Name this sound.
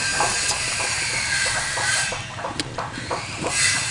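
hiss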